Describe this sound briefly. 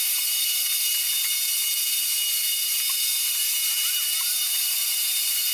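Paint rollers on extension poles rubbing back and forth over a wooden plank floor, over a steady hiss.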